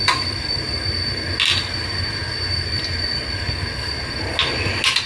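Four light plastic clicks and taps as a plastic syringe is handled on the counter, the last two about half a second apart near the end, over a faint steady hum and a thin high steady tone.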